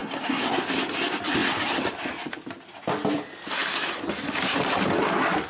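Cardboard boxes and packaging being handled and rummaged through: rustling and scraping in two long stretches, with a few sharp knocks.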